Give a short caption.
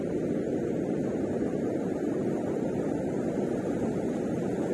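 Ocean surf breaking on a beach.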